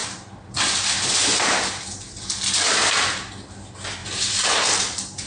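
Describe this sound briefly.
Plastic-wrapped grocery packs rustling and being moved about by hand, in repeated bursts of crinkling with a few sharp knocks.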